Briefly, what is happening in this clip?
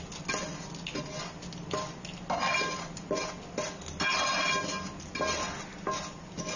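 Metal spoon scraping and clinking in a small frying pan as a hot tempering of mustard seeds, urad dal, dried chilli and curry leaves in oil is tipped into a bowl of groundnut chutney, with a light sizzle.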